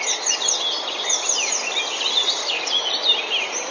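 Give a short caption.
A faint chorus of several songbirds singing at once, with overlapping chirps, trills and rapid runs of repeated high notes.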